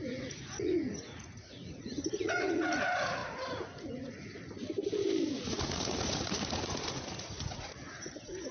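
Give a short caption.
Domestic pigeons cooing repeatedly in low, bending calls.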